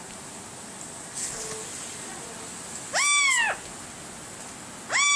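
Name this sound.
meow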